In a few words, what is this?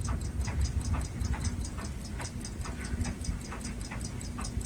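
watch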